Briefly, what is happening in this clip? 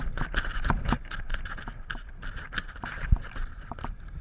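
Mountain bike descending fast on a dry dirt trail: tyres running over loose ground and the bike rattling over bumps, with many sharp knocks and clicks.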